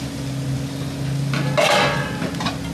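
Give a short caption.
Cookware clatter.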